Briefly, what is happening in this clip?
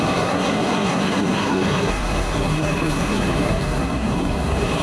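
Quad (ATV) engine running steadily under load as it climbs a snow-covered driveway with a passenger on the back, its note rising and falling a little with the throttle.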